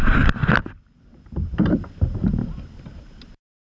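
Close handling noise on a kayak-mounted action camera: rumbling wind and water noise with several sharp knocks and bumps against the kayak. The audio cuts off suddenly near the end.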